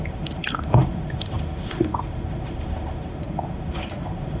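Baseball cards and a plastic card sleeve being handled: light rustling and small clicks, with one sharper tap about a second in.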